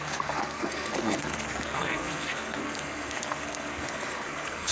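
Alpacas nosing and moving right up against the phone: soft scattered rustles, small clicks and shuffles, with a brief louder rush of noise near the end.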